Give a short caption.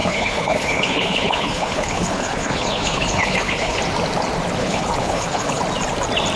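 Kükü river water flowing steadily, a continuous even rush.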